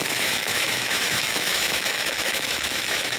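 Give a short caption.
Bite-sized chicken pieces sizzling steadily in a nonstick frying pan as they are stirred with a spatula; the chicken is cooked through and browning.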